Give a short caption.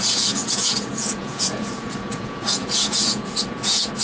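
Pastel being worked over sanded pastel paper.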